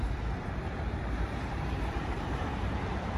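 City road traffic: a steady, low rumble of cars on a busy street.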